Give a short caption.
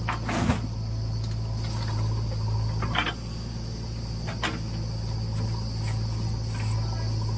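Steady diesel engine drone from the idling Mahindra 475 DI tractor and the working JCB 3DX backhoe loader, with scattered knocks and clatters as the backhoe's bucket tips soil into the tractor trolley.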